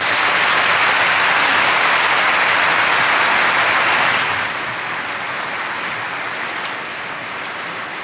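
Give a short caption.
The choir's last held chord dies away.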